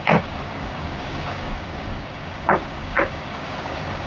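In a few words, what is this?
knock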